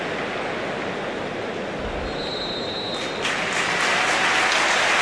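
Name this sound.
crowd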